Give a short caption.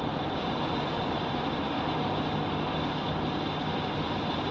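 Steady outdoor background drone: an even rushing noise with a faint low hum underneath, unchanging throughout.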